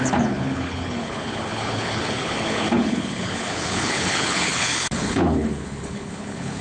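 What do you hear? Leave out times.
Street traffic: motor vehicles, among them a motorcycle, running past, with several sudden knocks spread through.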